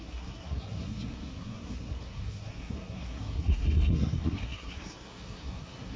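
Wind buffeting the microphone in a low rumble that swells to a gust about three and a half seconds in. Faint, short high chirps come through in small clusters.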